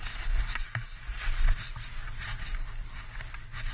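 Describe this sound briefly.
Skis scraping and swishing through snow on a downhill run, in uneven surges with the turns, over a low rumble of wind buffeting the helmet-mounted camera.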